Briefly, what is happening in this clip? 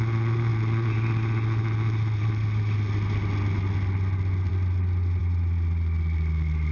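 Yamaha R1's inline-four motorcycle engine heard from the bike's onboard camera. The engine note rises.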